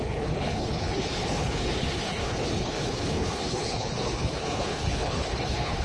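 Military rotor aircraft (helicopters or tiltrotors) running close by: a loud, steady noise of engines and rotors that does not let up.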